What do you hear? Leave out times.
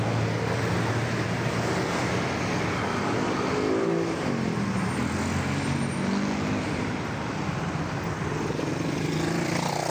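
Busy street traffic close by: engines of cars and motorcycles running steadily, with several vehicles passing one after another and their pitch sweeping as they go by.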